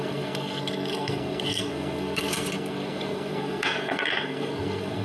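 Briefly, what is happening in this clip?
Cafe counter work: utensils and dishes scraping and clinking.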